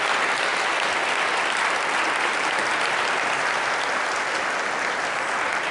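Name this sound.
applause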